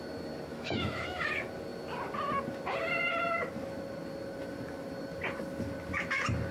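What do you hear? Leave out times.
Two domestic cats play-fighting, with repeated short meows and yowls.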